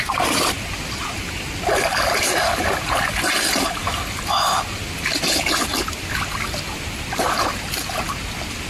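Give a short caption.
Water sloshing and splashing in irregular short bursts as a person wades chest-deep through a river, pushing his arms through the water.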